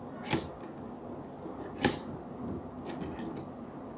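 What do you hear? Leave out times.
Hands handling and fitting together a super clamp and an articulated arm: scattered sharp clicks and knocks of metal and plastic parts.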